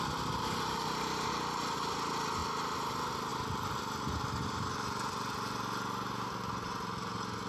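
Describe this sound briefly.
Small engine of a walk-behind concrete power trowel running steadily as its blades float and smooth a fresh slab, the engine speed rising and falling a few times.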